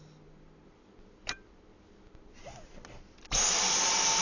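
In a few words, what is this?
vacuum cleaner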